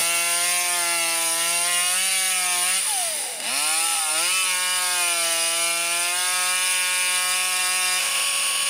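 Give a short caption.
Two-stroke chainsaw cutting mango wood.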